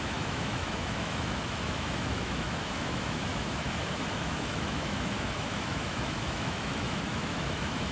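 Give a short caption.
Waterfall running full after heavy rain: a loud, steady rush of falling water that does not let up.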